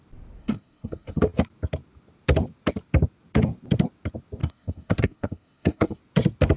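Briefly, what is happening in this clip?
Typing on a computer keyboard: a quick, irregular run of key clicks.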